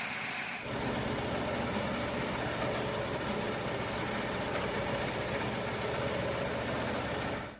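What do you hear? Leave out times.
Melco multi-needle commercial embroidery machine running steadily as it stitches a design.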